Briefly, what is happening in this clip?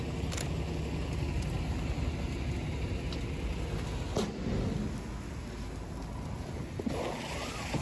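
Car fire burning, with sharp pops and cracks over a steady low rumble.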